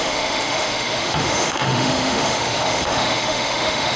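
Simco CNC-635RW CNC spring-forming machine running through a forming cycle: a steady mechanical whir with four sharp, irregularly spaced clicks as its tool slides work the wire.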